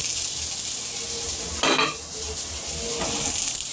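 Raw corn kernels and bacon lardons sizzling in olive oil in a hot sauté pan, with a short double knock just under two seconds in.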